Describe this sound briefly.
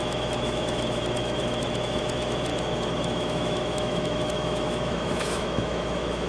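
Bakery kitchen work sounds: scattered light clicks, taps and scraping from handling, over a steady machine hum.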